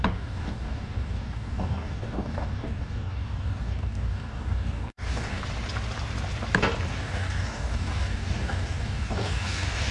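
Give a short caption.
Cooking oil sizzling steadily in a frying pan of chopped fresh coriander and ground spices.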